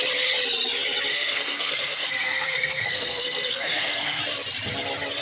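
Electric angle grinder with a sanding disc running steadily as it sands down the face of a coconut-wood cricket bat: a constant motor whine that wavers a little in pitch, under the hiss of the abrasive on the wood.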